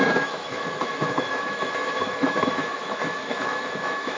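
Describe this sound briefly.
Electric hand mixer running steadily, its beaters whipping egg whites as hot sugar syrup is added for nougat.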